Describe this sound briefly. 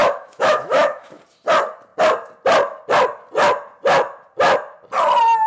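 A dog barking loudly in runs of short barks, two to four at a time with brief pauses between runs, and now and then a longer drawn-out bark.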